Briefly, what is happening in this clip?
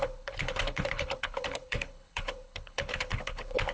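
Fast typing on a computer keyboard: quick runs of key clicks in bursts, broken by short pauses.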